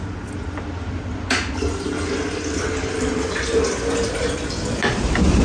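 Liquid pouring and dripping from a pot into a glass coffee cup, with a clink of the pot at the start and another about a second in. About four and a half seconds in, steady rain noise takes over.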